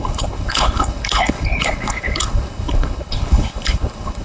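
A person chewing pieces of spicy shredded duck meat close to a clip-on microphone, with a few short sharp mouth clicks along the way.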